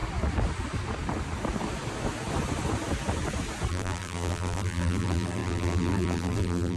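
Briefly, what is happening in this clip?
Interior of a moving passenger train.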